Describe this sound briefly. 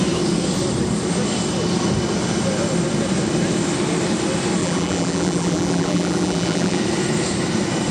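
Boeing 747-400D jet engines running at taxi power, with a whine that falls in pitch.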